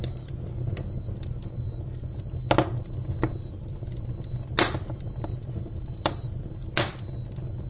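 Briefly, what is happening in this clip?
Burning wood crackling: sharp, irregular pops and snaps, a handful much louder than the rest, over a faint low rumble.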